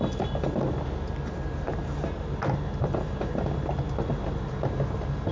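Wooden rolling pin rolling out wheat dough on a stainless steel plate: quiet rolling with scattered light clicks and knocks, the sharpest one about two and a half seconds in.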